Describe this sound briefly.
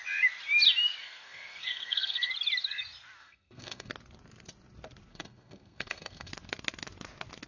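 Birds chirping and trilling.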